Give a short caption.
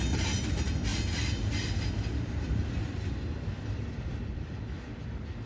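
Double-stack intermodal container cars rolling past on the rails.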